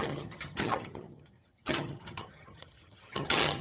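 Metal stock-trailer gate clanking and rattling as it is swung and shut: a few separate knocks, then a longer rattle near the end.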